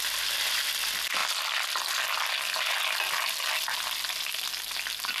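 Onions, chillies, curry leaves and spice seeds sizzling in hot oil in a stainless steel pan while a wooden spoon stirs them; the sizzle gets louder about one and a half seconds in.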